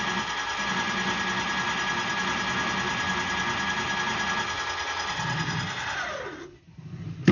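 Seat-and-guide machine's spindle cutter boring a valve-seat register in an aluminum cylinder head, a steady cutting run. About six seconds in, the spindle winds down with a falling whine, followed by a sharp click near the end.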